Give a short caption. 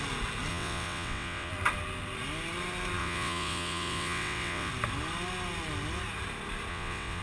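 Chainsaw engine running.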